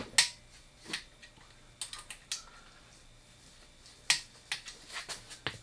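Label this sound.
hand tools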